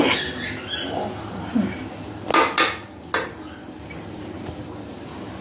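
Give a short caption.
A metal spoon stirring and fluffing cooked rice in an aluminium pressure cooker pot, clinking and scraping against the pot in irregular knocks.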